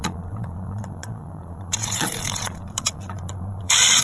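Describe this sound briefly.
Cordless drill driving a screw through a sheet-metal vent-support plate into a wall anchor. A few clicks and two short bursts of the motor come first.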